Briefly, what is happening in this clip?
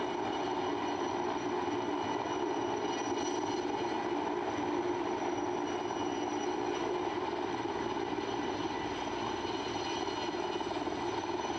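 Sikorsky S-64 Skycrane helicopter hovering: its rotor gives a steady, loud drone, and its twin turbine engines add a high, steady whine.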